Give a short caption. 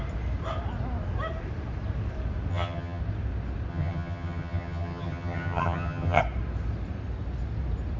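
A small dog yipping in short, high barks during rough-and-tumble play.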